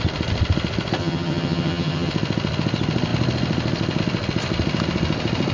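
An engine running steadily at idle, a faint low even pulsing with no change in speed.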